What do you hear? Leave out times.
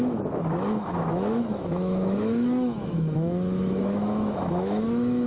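Arctic Cat Alpha One snowmobile's two-stroke engine revving continuously while ridden through deep powder.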